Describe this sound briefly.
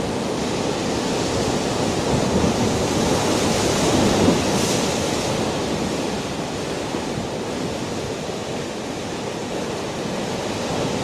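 Rough sea surf churning and breaking over shoreline rocks: a steady rush of water.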